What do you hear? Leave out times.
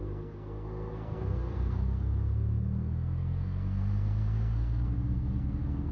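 Volkswagen Golf R and GTI hot hatches accelerating hard, their turbocharged four-cylinder engines revving up through the gears.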